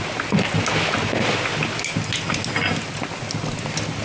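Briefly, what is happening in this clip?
Wood fire crackling in an open stone hearth, with irregular sharp pops.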